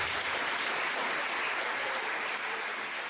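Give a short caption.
Theatre audience applauding.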